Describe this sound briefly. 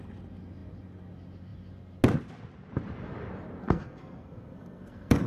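Aerial firework shells bursting: about seven sharp bangs at uneven intervals.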